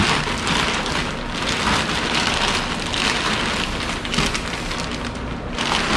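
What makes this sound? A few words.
plastic wrap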